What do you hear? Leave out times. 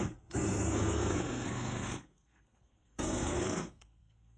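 Air-powered jackhammer breaking up a concrete slab. It runs in four bursts with short pauses between them.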